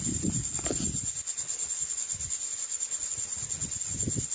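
Steady high-pitched insect chorus, a fast evenly pulsing trill, with a few soft low knocks underneath.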